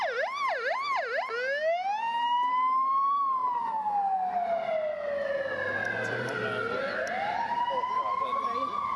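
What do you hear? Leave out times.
Siren on a Land Rover course car: a fast yelp.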